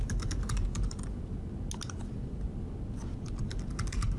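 Computer keyboard keys clicking as someone types, a quick run of keystrokes, a pause with a couple of strokes, then another quick run near the end.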